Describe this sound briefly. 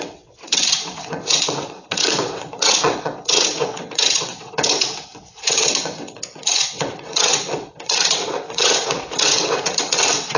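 Socket ratchet wrench clicking in quick back-and-forth strokes as a 17 mm bolt is turned down by hand.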